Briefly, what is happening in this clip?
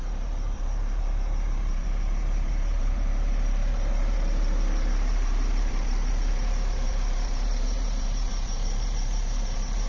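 MAN TGX 26.400 truck's inline six-cylinder diesel engine idling steadily, with a steady high-pitched whine above the low engine note.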